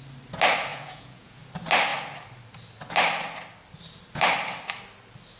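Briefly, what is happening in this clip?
Kitchen knife slicing a peeled raw potato into thick rounds, each stroke ending in a sharp knock on a wooden cutting board.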